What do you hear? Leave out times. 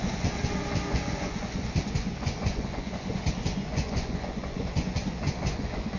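Express train hauled by an ALCo WDG-3A diesel locomotive running past: the locomotive's engine chugging over the dense, steady clatter of wheels on rail joints.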